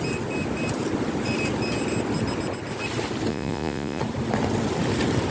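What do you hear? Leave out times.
Handheld metal-detecting pinpointer beeping in runs of short, rapid high pulses as it is probed into a dig hole, over a steady low rush of wind on the microphone.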